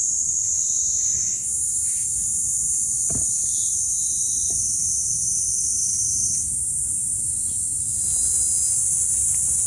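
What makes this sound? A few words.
insects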